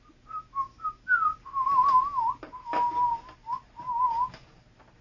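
A man whistling an idle, wavering tune in short phrases that trail off near the end. A couple of light clicks from plastic toy parts being fitted come about halfway through.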